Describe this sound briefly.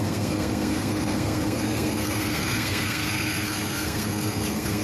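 Rice husking machine running steadily with a low hum and a rushing hiss, as husked brown rice pours from its outlet spout into a paper rice bag.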